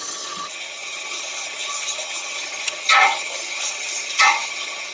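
Oil being wiped around a black iron tawa (flat griddle) by hand, over a faint steady hiss. Two short rubbing scrapes stand out, about three seconds in and again a second later.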